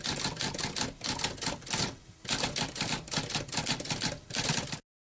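Typewriter keys typing in quick, uneven runs of clacking keystrokes, with a short pause about halfway through. The typing stops a little past four and a half seconds in.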